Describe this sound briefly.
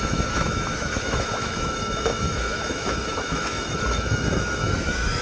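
RT4 remote-control bait boat's electric drive motors whining steadily as it runs out across the lake.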